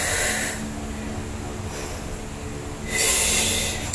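Two short, quiet breaths from a woman exercising, about three seconds apart: breathing with the effort of bodyweight squats.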